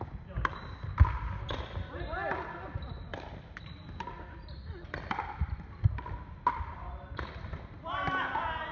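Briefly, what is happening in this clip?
Pickleball paddles striking a hard plastic ball, and the ball bouncing on a wooden court, making sharp pops at irregular intervals through a rally.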